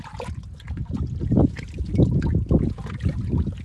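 Wind buffeting the microphone: an uneven low rumble that swells and drops, with a few faint knocks.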